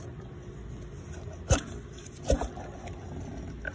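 Rattle from the Bafang e-bike hub wheel as it is worked by hand: two sharp knocks about a second apart over a faint steady background. It is taken for the rattle heard earlier, but not for the cause of the whine.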